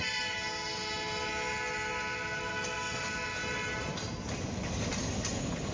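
Freight train's boxcars rolling past with steady wheel rumble and clatter on the rails. A locomotive horn sounds one long, steady blast of about four seconds, starting just after the beginning.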